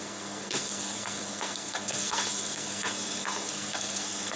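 Vegetable filling sizzling in a hot metal kadai, with a metal spatula scraping and clicking against the pan at irregular moments, the sharpest knock about half a second in.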